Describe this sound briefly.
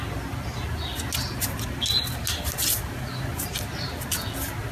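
Tibetan Mastiff puppies sniffing and licking at a marble floor: scattered small clicks, with short high chirps now and then over a low steady hum.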